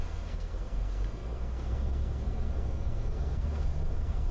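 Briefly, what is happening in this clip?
Toyota LandCruiser 200 driving off, its engine and road rumble building as it picks up speed.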